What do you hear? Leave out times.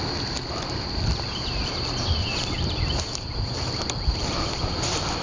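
Insects trilling in one steady, high-pitched note, with scattered soft knocks and rustling from someone moving about in grass.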